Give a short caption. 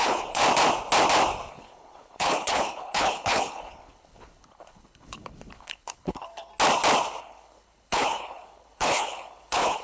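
Heckler & Koch VP9 9mm pistol fired in quick pairs.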